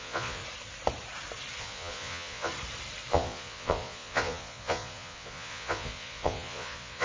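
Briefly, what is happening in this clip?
Boiled minced meat and sliced onions sizzling in oil in a pan as they are stirred with a wooden spoon. A steady sizzle runs under frequent sharp clicks of the spoon against the pan.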